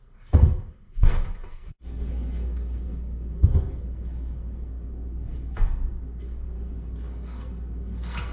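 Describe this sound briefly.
Kitchen handling noises: cupboard doors and drawers opened and shut and things knocked and set down, in a string of separate clatters.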